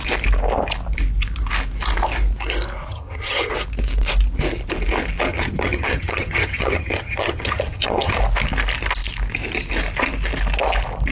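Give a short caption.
Close-miked chewing of sweet sauce-coated fried chicken (yangnyeom chicken) with rice: many small, irregular crunches of the fried coating, mixed with wet mouth sounds.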